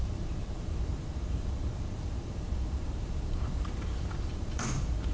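Steady low room hum, like ventilation running, with a few faint ticks and then one sharp click near the end as hands handle the printer's wiring.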